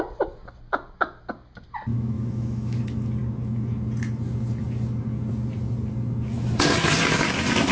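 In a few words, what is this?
cat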